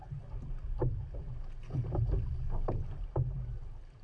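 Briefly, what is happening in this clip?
Outrigger canoe under way with its crew paddling: a steady low rumble of water and wind along the hull.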